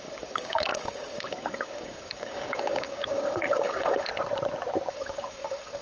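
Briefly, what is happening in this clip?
Muffled underwater sound picked up through a camera's waterproof housing: water moving.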